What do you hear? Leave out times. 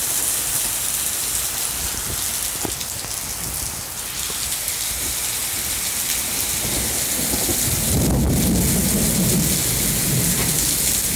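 Heavy rain pouring steadily.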